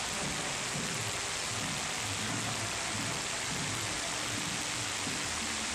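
Steady hiss of falling rain, even and unbroken.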